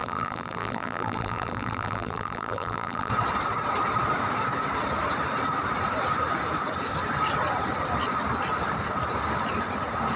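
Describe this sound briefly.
Night insects chirping steadily in a chorus: a high chirping that pulses in a regular rhythm over a lower continuous trill.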